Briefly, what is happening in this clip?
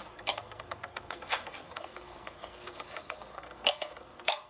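Sharp metal clicks and clinks, scattered irregularly, as a microwave oven magnetron is taken apart with a screwdriver and pliers and its metal housing and parts knock against the tools. Under them is a steady high-pitched drone of insects.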